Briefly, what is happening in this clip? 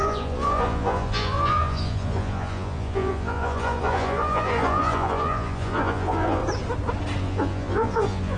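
A flock of chickens clucking, with several louder drawn-out calls spread through, over a low steady hum.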